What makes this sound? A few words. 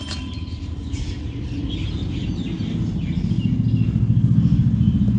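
temple bell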